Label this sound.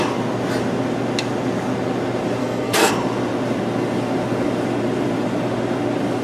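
glassware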